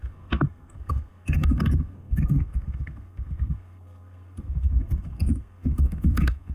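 Laptop keyboard being typed on: several quick bursts of keystrokes with short pauses between them, each key landing with a click and a dull thud.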